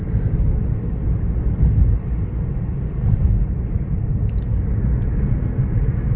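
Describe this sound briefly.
Steady low rumble of a car being driven: engine and tyre road noise, even throughout.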